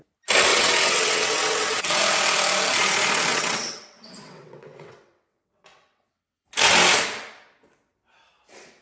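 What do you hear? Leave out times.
Cordless cut-off tool's abrasive wheel cutting into steel in several bursts.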